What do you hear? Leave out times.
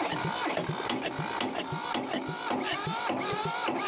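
Mitsubishi tractor's two-cylinder diesel engine being cranked over by its starter, an even rhythmic chugging of compression strokes that never settles into running. It is a hard start on preheated glow plugs and ether, the engine seemingly not getting enough fuel to run on its own.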